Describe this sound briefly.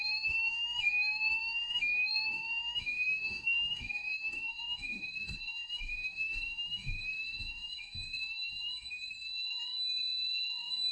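Fire alarm sounders going off in full alarm, set off by smoke drawn into an aspirating smoke detector.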